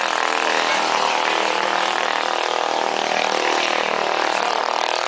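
Small racing engines, a 386cc and a 486cc, running and being revved, their pitch wavering up and down, with a quick climb in revs near the end.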